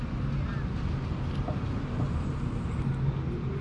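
Steady low hum and rumble of outdoor background noise, with no distinct event standing out.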